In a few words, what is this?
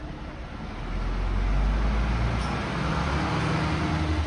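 bus engine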